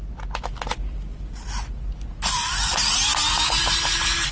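Screws being undone from a small plastic multimeter case during a teardown: a few light clicks, then about two seconds of continuous ratcheting, grinding mechanical noise with clicks in it, stopping suddenly near the end.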